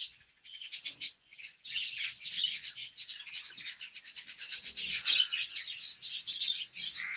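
Many small birds chirping rapidly and continuously, a dense chorus of short, high chirps that thins briefly about half a second in and again about one and a half seconds in.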